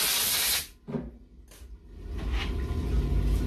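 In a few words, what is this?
compressed air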